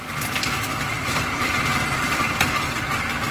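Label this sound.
engine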